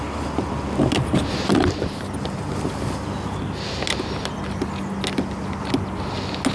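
Clicks and knocks of a boat paddle being handled and fitted against an inflatable boat and its paddle holder. A few scattered clicks, with the loudest knock about one and a half seconds in.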